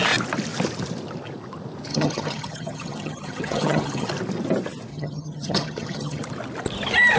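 Water splashing and sloshing against a small boat, with irregular paddle-like strokes and some wind on the microphone. Near the end a rooster crows, one long call that falls in pitch.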